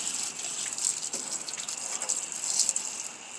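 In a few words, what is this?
hose spray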